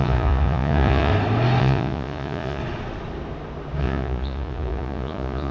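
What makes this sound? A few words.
car engine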